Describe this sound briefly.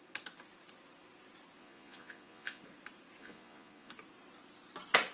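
Small scattered plastic clicks and ticks as a metal hook tool pries at a rocker arm inside a Mercedes COMAND control knob unit.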